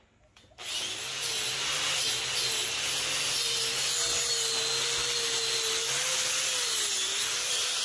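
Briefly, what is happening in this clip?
Angle grinder running on a welded square-tube steel frame in two long runs, its pitch wavering as it bears on the metal and falling away as it spins down after each, with sharp metal knocks in between.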